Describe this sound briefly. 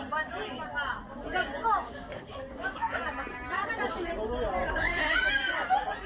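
Players' voices on a ball field: several people chattering and calling out at once.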